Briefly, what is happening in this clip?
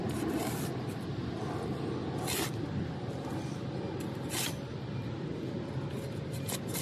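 Shovel digging and scraping through loose garden soil, with the soil tipped into a wheelbarrow. Several sharp knocks come through it, about five in all, as the shovel strikes something hard.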